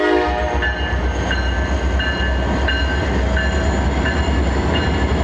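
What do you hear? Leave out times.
Freight train running by with a steady rumble and rail noise.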